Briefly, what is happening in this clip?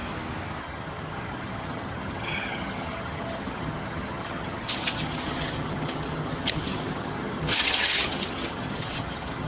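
Insects chirping steadily: a high, evenly pulsed trill over a thin steady whine. A few short rustles and snaps cut in.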